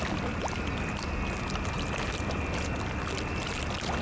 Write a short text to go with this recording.
lapping waves of the spree river, squeaking drone of the ferris wheel of the abandonned fun fair in the spree park, distant sounds from the power station klingenberg, towboat enters the port of klingenberg power station, the city, the country & me: february 8, 2014